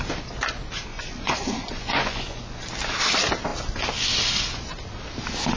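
Pages of a clothbound hardback book being leafed through: several short paper rustles mixed with light taps and knocks as the book is handled on a table.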